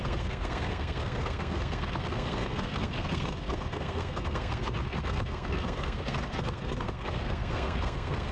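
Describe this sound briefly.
Steady low rumble and rattle, with many small knocks, of a mobility scooter rolling over a rough path.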